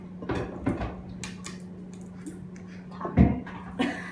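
Dinner-table clatter: a few light clinks and knocks of cups, plates and cutlery over a low steady hum, with a heavier thump about three seconds in. Voices start near the end.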